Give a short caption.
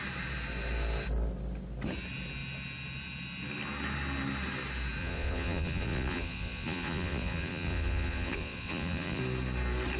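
Pen-style Dremel rotary tool running steadily with a high whine as its bit drills small window holes into a plastic model hull.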